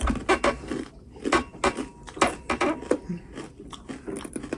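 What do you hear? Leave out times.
Two people chewing the Paqui One Chip Challenge Carolina Reaper tortilla chip.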